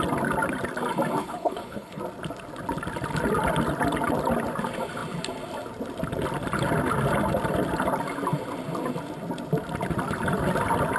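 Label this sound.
scuba bubbles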